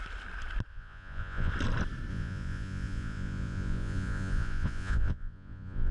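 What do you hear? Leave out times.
Water rushing and splashing under a wakeboard as it skims and carves across a lake, with wind buffeting the microphone; the spray swells into louder surges several times.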